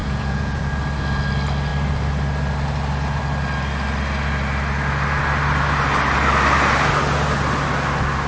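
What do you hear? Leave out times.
Grimme Tectron self-propelled potato harvester working along the rows.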